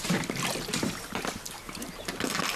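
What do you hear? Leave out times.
Scattered light knocks and scuffs of people moving about and handling things on a wooden dock, irregular and uneven.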